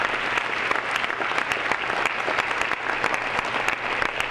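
Audience applauding: many hands clapping together in a steady, dense patter that holds throughout.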